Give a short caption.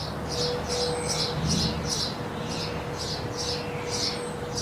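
Ratchet wrench clicking in short runs as bolts are tightened on a long-tail mud motor's drive housing fitted to a Honda GX200's crankshaft.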